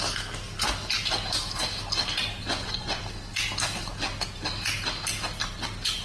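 Close-miked mouth sounds of chewing crisp bamboo shoot: a quick, irregular run of wet crunches and clicks.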